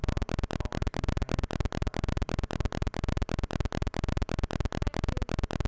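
Loud, even, rapid clicking, about seven clicks a second, with a faint steady tone underneath.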